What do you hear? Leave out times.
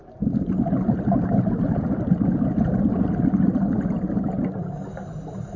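Scuba diver breathing through a regulator underwater.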